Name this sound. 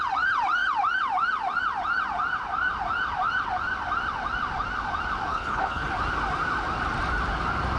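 police siren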